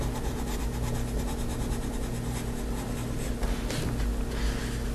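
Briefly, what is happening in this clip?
Faber-Castell Polychromos coloured pencil shading on a colouring-book page.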